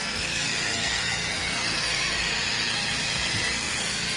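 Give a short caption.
Corded electric horse clippers running steadily, their motor buzzing as the blades cut through a horse's coat.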